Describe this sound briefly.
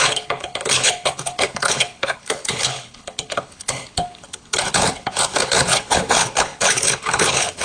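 Steel blade scraping rust off the iron tang of an antique drawknife in rapid back-and-forth strokes.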